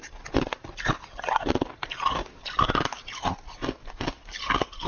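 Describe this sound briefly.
Hard clear ice being bitten and chewed close to a clip-on microphone: rapid, irregular sharp cracks and crunches that go on without a break.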